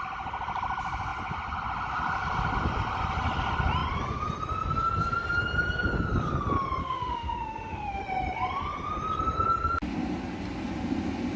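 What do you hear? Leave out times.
Emergency vehicle sirens across several cuts.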